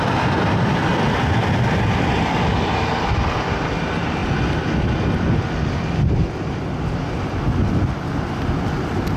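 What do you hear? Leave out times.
Heavy-haul diesel tractor unit pulling a long multi-axle modular trailer past, its engine running and many tyres rolling on the road in a steady mix.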